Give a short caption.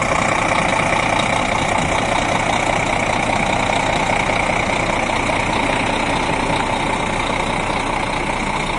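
Scania G 400 truck's six-cylinder diesel engine idling steadily, growing gradually quieter.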